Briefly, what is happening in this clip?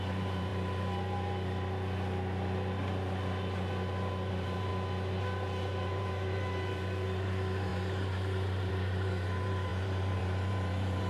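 Engine of a stand-on mini track loader running steadily at working speed while it digs soil with its bucket.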